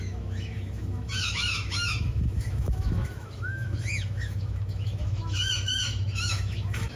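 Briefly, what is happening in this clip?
Parrots squawking in several bouts of short, harsh calls.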